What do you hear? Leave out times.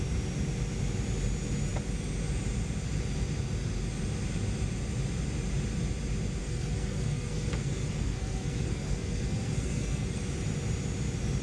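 Steady cabin noise inside a Boeing 737-800 on approach: a loud low rumble of airflow and its CFM56-7B turbofan engines, with a constant mid hum and thin high whines from the engines.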